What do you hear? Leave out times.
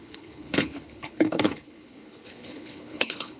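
Cooking-utensil handling: a spoon clinking and scraping against a pressure cooker's metal inner pot as rice is stirred and served, with lid and handle clicks.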